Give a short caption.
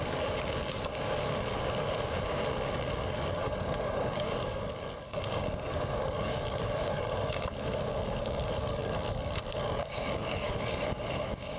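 Steady wind and road rush on a GoPro in its housing, riding along on a road bike at speed, heavy in the low end.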